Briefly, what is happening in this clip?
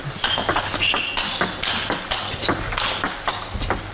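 Table tennis rally: a ping-pong ball clicking sharply and irregularly off the table and the two players' bats as the point is played out.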